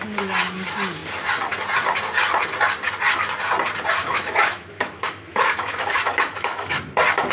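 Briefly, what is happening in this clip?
Metal spoon stirring and scraping halwa as it roasts in ghee in a steel kadai.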